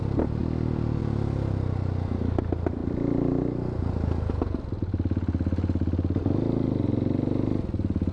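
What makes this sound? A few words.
motorcycle engine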